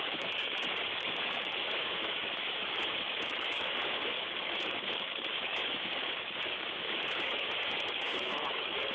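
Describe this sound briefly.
Heavy rain drumming on a car's roof and windshield, heard from inside the cabin: a dense, steady roar of water with many sharp individual impacts.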